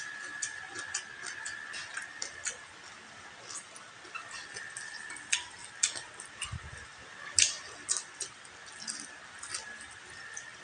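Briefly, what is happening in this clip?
Crisp deep-fried pork skin crackling as fingers pick at and tear apart a crispy pata.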